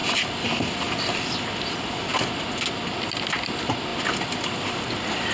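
Books being handled: a few faint taps and rustles over near silence.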